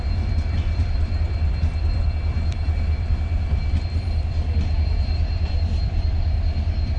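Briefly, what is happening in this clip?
Indian Railways passenger coaches rolling past over the tracks: a steady low rumble of wheels on rail with a thin, steady high whine over it.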